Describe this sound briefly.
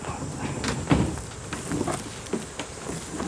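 Honeybees buzzing around an opened beehive.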